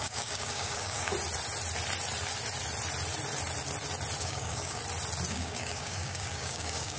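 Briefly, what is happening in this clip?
Egg batter with chopped onion and tomato sizzling in hot oil on a flat iron tawa, a steady frying hiss, with a few light clicks of the spoon that spreads it across the pan.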